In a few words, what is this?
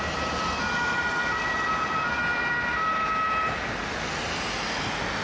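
siren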